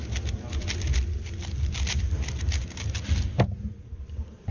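3x3 speedcube being turned very fast, a rapid rattle of plastic layer clicks over a low room rumble. A single sharp knock comes about three and a half seconds in as the solve ends and the cube is set down.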